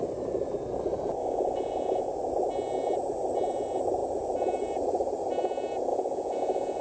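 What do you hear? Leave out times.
Radio-controlled model truck running, a steady hiss-like noise with a faint whine that rises and falls in pitch.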